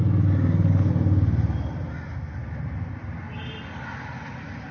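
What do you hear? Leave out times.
Road traffic running on.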